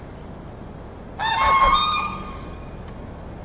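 A single loud bird call, starting about a second in and lasting about a second, over a faint steady background.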